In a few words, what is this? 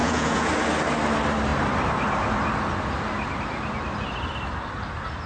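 street ambience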